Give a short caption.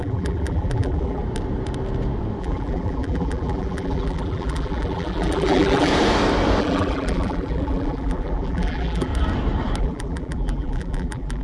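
Car interior road noise from a dashcam: steady engine and tyre noise at highway speed, with scattered sharp ticks.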